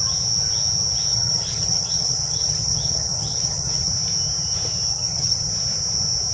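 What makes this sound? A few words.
insects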